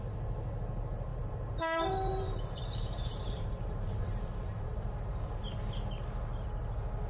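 Approaching diesel freight locomotive sounding its two-tone horn once, briefly, about one and a half seconds in: a short lower note stepping straight up to a slightly higher one. A steady low rumble runs underneath, and birds chirp faintly after the horn.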